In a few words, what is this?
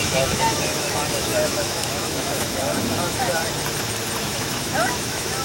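voices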